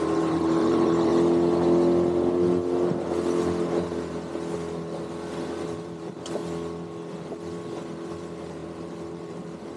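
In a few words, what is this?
outboard motor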